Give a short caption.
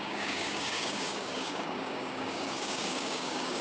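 Latex balloons being blown up by mouth: breathy, hissing puffs of air.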